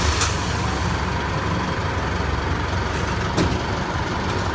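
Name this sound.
car engine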